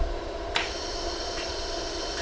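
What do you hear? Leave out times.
iWeld jewelry laser welder running with a steady hum.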